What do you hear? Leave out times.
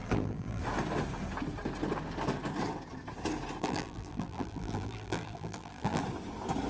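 Dump truck tipping a load of soil and rocks, its engine running with a steady low rumble.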